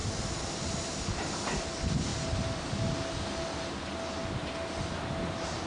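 Seibu 30000 series electric train pulling slowly into the station: a low running rumble with a thin steady whine held throughout.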